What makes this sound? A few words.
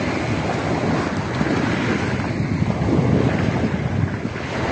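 sea waves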